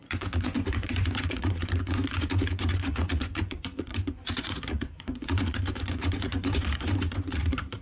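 Fast typing on a computer keyboard: a dense run of keystroke clicks with a dull thud under each, starting a moment in, with a couple of brief pauses midway.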